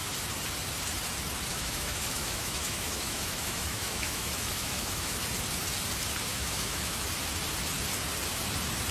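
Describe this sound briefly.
Heavy rain pouring steadily.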